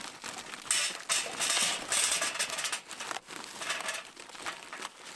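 Charcoal briquettes poured from a paper bag into a metal chimney starter, rattling and clattering against the steel while the bag rustles. The clatter starts about half a second in and comes in several surges.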